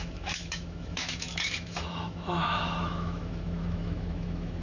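Ring-pull tin can lid being pulled open: a run of sharp metal clicks and creaks over the first two seconds, then a brief scrape.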